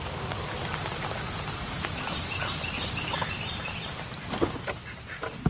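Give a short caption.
Steady rain falling on a wet tarp cover.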